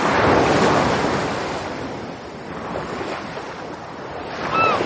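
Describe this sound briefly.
Ocean surf.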